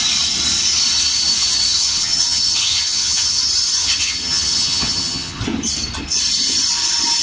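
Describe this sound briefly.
WAP-7 electric locomotive and LHB passenger coaches rolling past close by: a loud, steady rush of wheel-on-rail noise over a low rumble.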